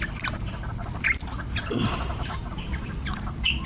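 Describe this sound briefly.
Wet moss being pushed and stirred by hand in a bucket of water.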